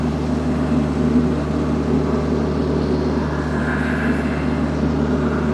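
A TYM tractor's diesel engine runs steadily under load, driving its forestry mulcher, with a dense churning noise over a constant low engine tone.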